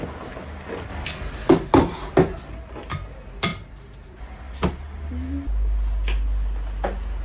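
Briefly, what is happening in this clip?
Kitchen knife sawing through a crusty loaf on a plastic cutting board: the crust crackles and crunches in quick irregular clicks, with sharper knocks of the knife and bread against the board.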